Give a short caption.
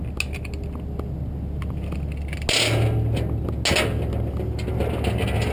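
CO2 gas venting from a PTXtreme paintball pistol.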